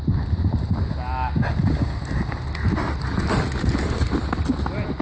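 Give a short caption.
Hoofbeats of a horse cantering on a sand arena surface.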